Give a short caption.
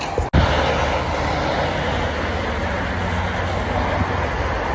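Steady low rumble of road traffic under a general outdoor hiss.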